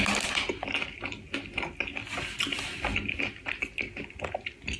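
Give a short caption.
Close chewing of a white chocolate protein bar with crisp rice pieces inside.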